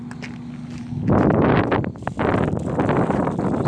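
Loud, gusty wind noise on a phone microphone that starts suddenly about a second in, mixed with rustling and crackling as the camera brushes through dry scrub.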